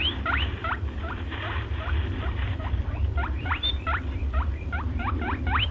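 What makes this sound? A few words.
small animal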